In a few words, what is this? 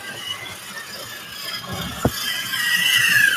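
toy train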